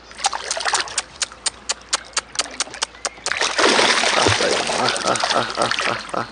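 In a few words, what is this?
fish splashing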